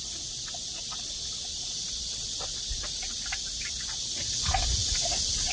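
Mini pig with its snout in a tub of ice water, chewing and crunching the floating ice: scattered short crunches and splashes that grow louder about four and a half seconds in. A steady high hiss runs underneath.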